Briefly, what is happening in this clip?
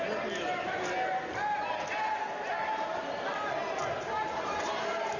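Spectators and coaches shouting over one another in a gym during a wrestling bout, with scattered thuds and knocks.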